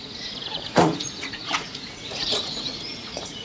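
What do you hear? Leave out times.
Small birds chirping and twittering, with a few sharp clicks and knocks.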